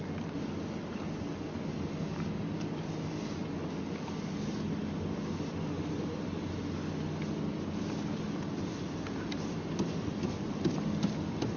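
A steady low rumble with wind noise on the microphone, and a few faint clicks near the end.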